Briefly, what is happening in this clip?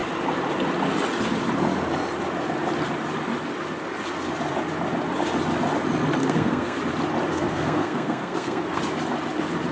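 A hooked fish splashing at the surface beside a boat, with wind noise on the microphone and a few sharp splashes.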